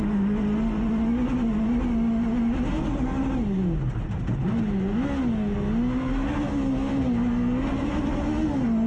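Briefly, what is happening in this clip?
Suzuki Hayabusa inline-four motorcycle engine of a rally buggy, heard from inside the cockpit, run hard at high revs along a gravel stage.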